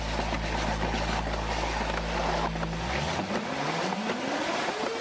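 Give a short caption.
Alpine slide sled running down its trough: a steady rushing, rumbling noise with many small knocks as it rides over the track.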